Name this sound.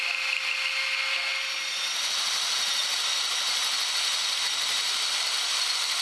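power tool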